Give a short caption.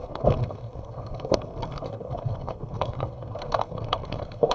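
Bicycle riding over a dirt and gravel trail: tyres crunching and the bike and camera mount rattling, with many sharp clicks and knocks over bumps.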